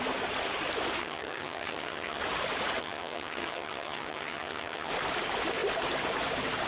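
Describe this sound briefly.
A steady, even rushing noise that holds the same level throughout, with a few faint brief ticks.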